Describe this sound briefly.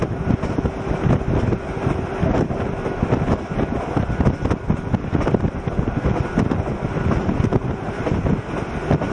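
Heavy wind buffeting on the microphone over the running noise of a 115-series electric train at speed.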